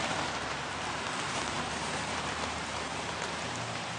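Steady rain falling on wet pavement and the truck, an even hiss with a faint low hum underneath.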